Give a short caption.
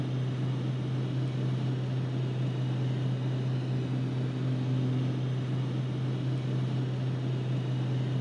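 Twin turboprop plane's propellers and engines heard from inside the cabin: a steady low drone over rushing noise.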